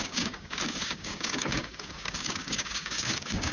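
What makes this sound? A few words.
tapping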